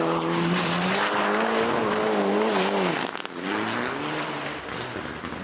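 Rally car engine running at high revs as the car slides through a gravel corner, with a hiss of gravel and dust thrown off the tyres. The revs dip about two and a half seconds in and climb again, and the sound is somewhat quieter after that as the car moves off.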